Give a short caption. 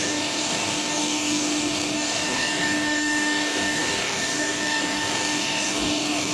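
CNC router with a saw unit and dust extraction running: a steady, loud rush of air through the extraction, with humming motor tones that come and go.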